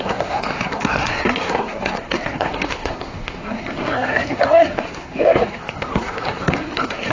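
Voices calling and shouting on an outdoor basketball court, with many irregular sharp knocks of a basketball bouncing on concrete and players running.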